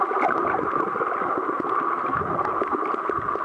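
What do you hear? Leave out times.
Underwater sound picked up through a camera's waterproof housing: a steady rushing noise with gurgling water movement and scattered faint clicks.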